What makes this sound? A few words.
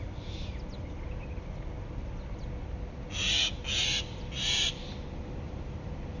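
myna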